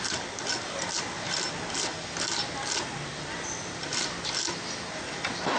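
Transmission gears and shafts of an NS150 motorcycle engine turned by hand in the open crankcase, giving sharp irregular metal clicks about twice a second as the gearbox is worked into neutral. Near the end there is a louder short scrape as the aluminium crankcase is shifted on its plastic crate.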